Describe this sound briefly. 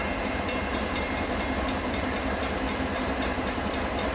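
Diesel-electric freight locomotives idling: a steady engine rumble with a constant hum that does not change.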